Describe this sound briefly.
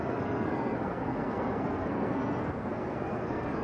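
A loud, steady rushing noise with no pitch to it, spread evenly from a low rumble up into hiss.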